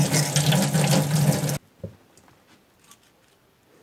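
Kitchen tap running hard onto hands rinsing chicken pieces in a stainless steel sink, a steady rush of water. It stops abruptly a little under two seconds in, leaving near quiet with one faint knock.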